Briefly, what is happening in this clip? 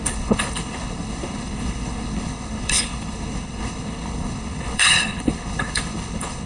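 Metal cutlery clinking and scraping on a ceramic plate while eating: a few scattered clinks.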